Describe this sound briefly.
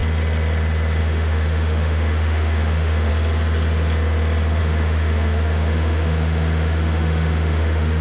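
Kioti DK40se compact tractor's diesel engine idling steadily.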